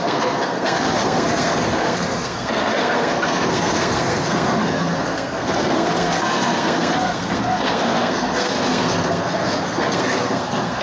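Hydraulic excavators demolishing brick buildings: engines running under a steady clatter and crunch of breaking brick and falling debris, with many short knocks and changes in loudness every few seconds.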